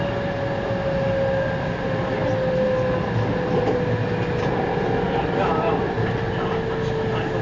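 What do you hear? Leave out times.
Cabin noise of a JR West 221 series electric train slowing for a station stop: steady wheel-on-rail running noise under a drive whine that falls slowly in pitch as the train decelerates.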